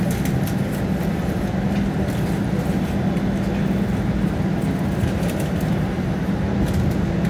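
Inside a TTC streetcar on the move: a steady electric motor hum over wheel-on-rail rumble, with scattered clicks and rattles.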